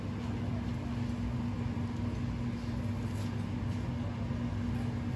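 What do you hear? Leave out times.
Steady low mechanical hum of kitchen machinery, unchanging throughout, with faint scattered ticks and rustles.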